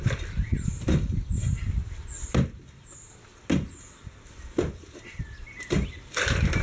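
A steel tamping bar striking down repeatedly at the base of a gate post, about one sharp thud a second, packing in the fill around the post.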